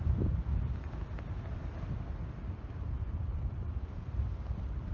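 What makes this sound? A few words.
wind noise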